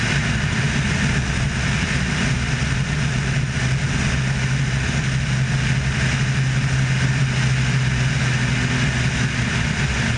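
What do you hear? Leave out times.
Piston engine and propeller of a Wolf Pitts Pro aerobatic biplane running steadily at display power, heard from outside the aircraft with air rushing past.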